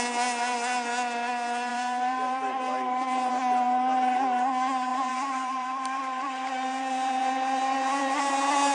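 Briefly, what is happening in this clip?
Radio-controlled model speedboat running at high speed, its motor giving a steady high-pitched whine.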